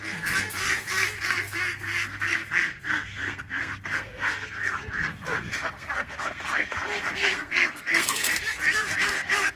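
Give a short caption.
A flock of domestic ducks quacking loudly, many rapid quacks overlapping in a continuous clamour.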